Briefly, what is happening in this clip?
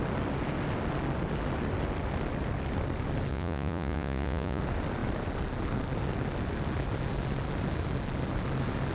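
Yuneec Typhoon G quadcopter's electric motors and propellers whirring steadily in flight, loud and close from the GoPro mounted on the drone itself, with a strong low hum under the rushing noise.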